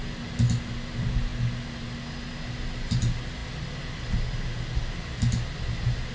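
Three faint double clicks, about two and a half seconds apart, over a low steady hum.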